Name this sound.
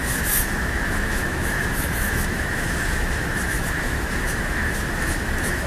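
pencil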